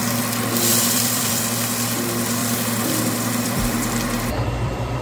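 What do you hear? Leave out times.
Salmon fillets sizzling in olive oil in a frying pan over a steady low hum.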